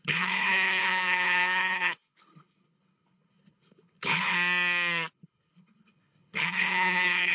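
A sheep bleating loudly three times: a long call of about two seconds, a shorter one of about a second, then another long call near the end.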